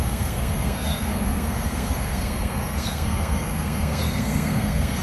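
Steady low outdoor rumble with a few short, high, falling bird chirps, the clearest near the end.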